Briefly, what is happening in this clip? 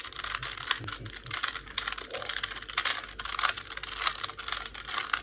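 3x3 Rubik's Cube being turned quickly by hand.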